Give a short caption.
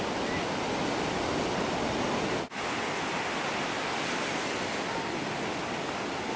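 Ocean surf.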